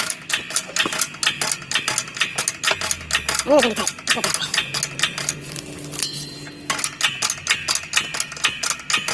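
Shop press pumping in rapid, even clicks, about four to five a second, as its ram pushes a new wrist pin bushing into a Cummins 4BT connecting rod with a homemade tapered tool. A short falling squeak comes about three and a half seconds in. The clicking stops for about a second and a half, about five and a half seconds in, then starts again.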